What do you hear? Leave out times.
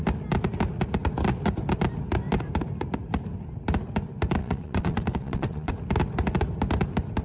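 Aerial fireworks display.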